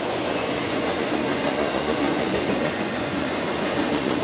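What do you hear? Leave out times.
Freight cars of a passing freight train rolling by at speed: the steady noise of steel wheels running on the rails.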